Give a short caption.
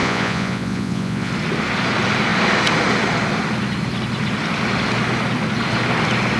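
Seashore ambience.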